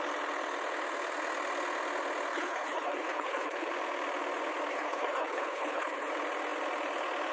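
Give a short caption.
JCB 3DX backhoe loader's diesel engine running steadily while the backhoe arm digs and swings a loaded bucket.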